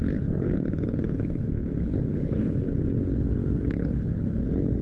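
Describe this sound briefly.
Motor scooter engine running while riding.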